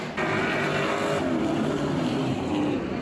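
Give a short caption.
Several V8 race utes running at low revs together as they roll onto the starting grid, a mixed engine rumble whose pitch wavers up and down with the throttle.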